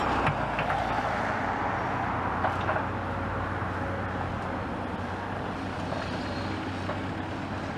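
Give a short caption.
Road traffic going by close at hand: cars and a van passing along the street over a steady low engine hum, with a couple of short knocks.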